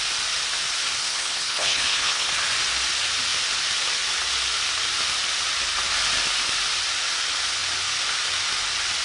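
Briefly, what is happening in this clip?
Minced meat sizzling hard in hot oil in a stainless steel frying pan.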